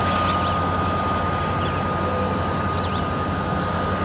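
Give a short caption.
Diesel freight locomotive running at low throttle with a steady low drone as the train moves slowly, with a thin, steady high whine above it.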